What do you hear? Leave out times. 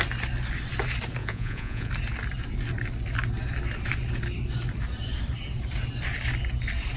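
Grosgrain ribbon rustling and thread being drawn through it as the ribbon loops are hand-sewn together, with scattered soft rustles and ticks over a low steady hum.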